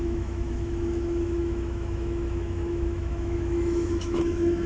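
Steady machine hum: a low rumble under a constant mid-pitched tone. A couple of light knocks about four seconds in.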